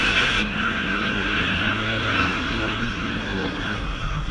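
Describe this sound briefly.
Suzuki dirt bike engine ridden off-road at varying revs.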